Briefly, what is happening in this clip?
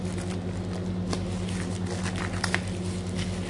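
Small plastic accessory pouch crinkling and crackling as fingers open it, in scattered sharp crackles over a steady low hum.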